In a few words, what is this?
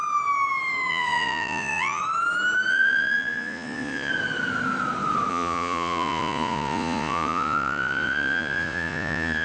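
fire engine siren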